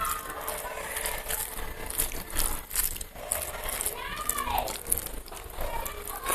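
Bare fingers mashing and mixing rice with egg yolk and curry against a plate: a run of soft irregular clicks and crinkles, ending with a handful lifted to the mouth. A short falling tone sounds in the background a little past the middle.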